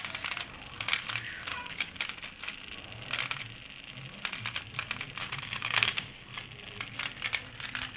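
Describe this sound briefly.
Washing machine drain pump running dry for a test, out of the machine: a steady low motor hum with an irregular crackling rattle over it.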